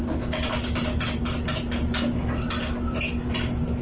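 Screwdriver turning a terminal screw on a plastic single light switch while a wire is fastened: a run of light clicks and scrapes, about three or four a second.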